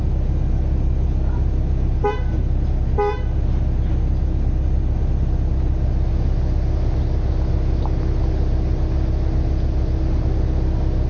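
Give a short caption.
Steady low engine rumble.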